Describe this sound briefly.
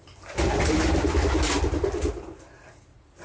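A pigeon calling.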